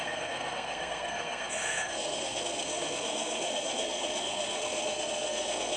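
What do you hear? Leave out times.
Model diesel locomotive sound from a DCC sound decoder, played through a small passive-radiator speaker: a GE Dash 9 prime mover running with a steady engine drone and turbocharger whine.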